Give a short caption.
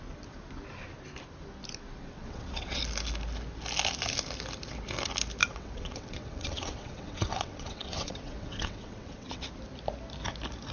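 Close-miked crunching and chewing of fried Vietnamese spring rolls (chả giò), the crisp fried wrapper crackling in clusters of bites.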